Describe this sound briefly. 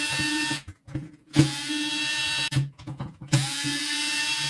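Small electric screwdriver backing out the screws of a jigsaw's plastic housing in repeated short runs, each whirring up in pitch as it starts.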